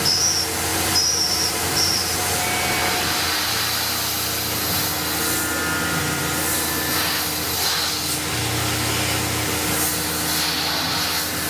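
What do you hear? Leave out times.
Tormach PCNC 1100 CNC mill running a small end mill around the teeth of a metal gear, a steady machine note over the hiss of the mist coolant spray.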